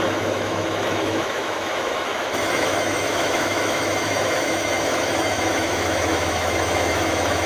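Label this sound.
milling machine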